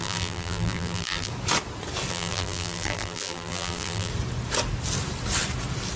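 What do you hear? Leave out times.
Thick beige slime pressed and pulled apart by hand, giving off sharp, sticky pops and clicks at irregular intervals, about nine in all, over a low steady hum.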